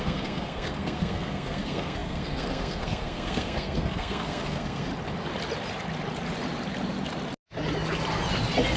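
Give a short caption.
Wind on the microphone and water lapping against jetty rocks.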